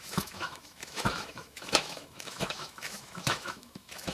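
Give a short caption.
Wire strippers working on the ends of household electrical wires: a string of faint, irregular clicks and scrapes as the plastic insulation is cut and pulled off the conductors.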